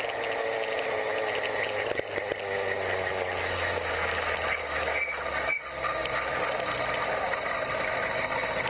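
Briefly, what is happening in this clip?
Chinese 66/80cc two-stroke bicycle kit engine running under way.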